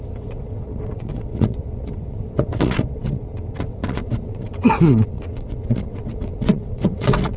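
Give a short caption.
Irregular metal clunks, taps and knocks as an alternator is worked down into its mount in the engine bay.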